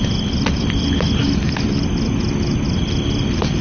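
Crickets chirping in a steady, high, rapidly pulsing chorus. A few short clicks come through it in the first two seconds, and one more near the end.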